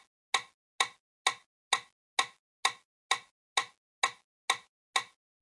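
Quiz countdown timer ticking: short, sharp ticks, evenly spaced at about two a second.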